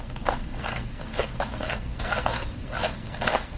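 Aircraft life vest being handled: the coated fabric crinkling and its plastic inflation handles clicking, a run of irregular small crackles and clicks.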